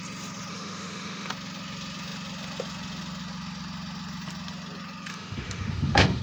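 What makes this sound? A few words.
car engine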